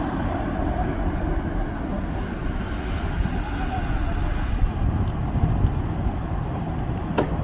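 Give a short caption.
Steady low rumble of outdoor city ambience.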